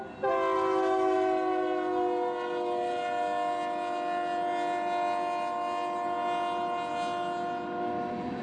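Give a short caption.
Union Pacific diesel locomotive's air horn blowing long blasts for a grade crossing.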